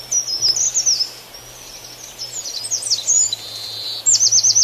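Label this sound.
birds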